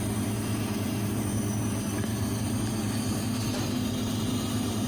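Homebrewed stout pouring from a stout tap into a pint glass, pushed by 75/25 beer gas: a steady hiss with a faint low hum under it.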